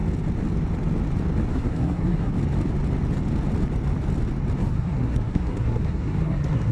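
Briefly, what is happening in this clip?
BMW S1000 XR's inline-four engine running at a steady cruise under wind rush.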